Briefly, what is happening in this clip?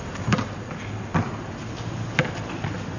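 Basketball bouncing and hitting the asphalt court during play: about six sharp, irregular thuds.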